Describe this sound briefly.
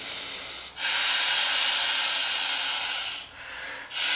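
Mouth-inflating a Klymit Pillow X through its valve.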